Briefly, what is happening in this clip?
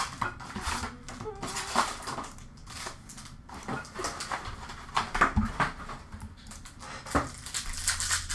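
Foil hockey card pack wrappers crinkling and tearing as packs are opened, with scattered rustles and soft clicks of cards being handled.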